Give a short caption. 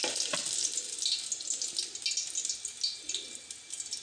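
Hot oil crackling and sizzling in a kadhai as a batch of fried momos is held on a perforated steel skimmer just above it, the crackle thinning and quietening as it goes.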